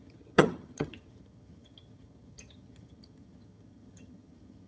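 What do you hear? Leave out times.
Metal loaf pan set down on a wire cooling rack with a sharp clank.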